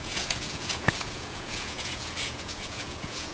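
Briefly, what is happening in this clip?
Light metallic clicks and scraping as small parts are handled inside an automatic transmission case while the parking pawl bracket and its bolts are worked loose.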